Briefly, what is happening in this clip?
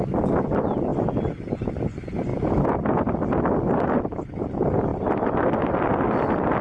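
Wind buffeting the microphone: a rough noise that swells and fades, with scattered small knocks and clicks.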